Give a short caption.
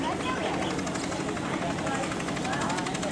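Many voices talking over one another, with a steady low engine drone from a boat beneath them.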